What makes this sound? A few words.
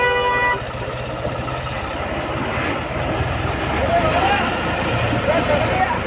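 vehicle horn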